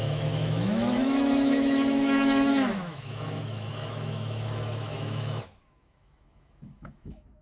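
Four Racerstar 2216 810 kV brushless motors with Gemfan 10x4.5 props on a hand-held F450 quadcopter, running on initial, untuned PID and filter settings. They spin up to a steady hum, rise in pitch as the throttle goes up about half a second in, hold for about two seconds, then drop back, and stop suddenly about five and a half seconds in.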